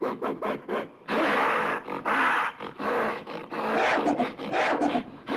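Gorilla vocalizing: a few short grunts, then longer rough, breathy growling calls starting about a second in, the loudest near the end.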